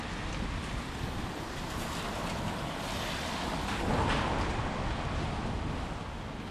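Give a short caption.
Wind buffeting the microphone: a steady low rumble that swells and eases as the gusts come and go.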